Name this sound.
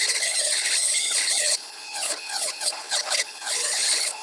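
rotary tool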